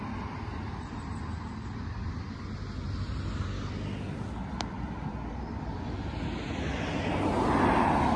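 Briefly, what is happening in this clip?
Road traffic on a dual carriageway.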